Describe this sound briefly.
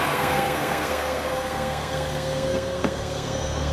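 KiRoShi 47 diesel railcars pulling away and passing close by. The diesel engines give a steady low drone with a note that rises slowly as the train gathers speed, over a wash of wheel and rail noise.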